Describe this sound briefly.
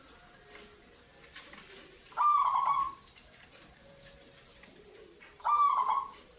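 Zebra dove (merbok) cooing in its cage.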